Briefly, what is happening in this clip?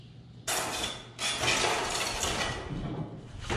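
DeWalt abrasive chop saw with a new cut-off wheel spinning up and cutting through steel oil-well pipe.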